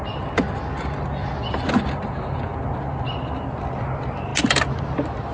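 Wire cutters snipping through aftermarket HID headlight wiring: a few light clicks, then a sharp double snap about three-quarters of the way in, over a steady low hum.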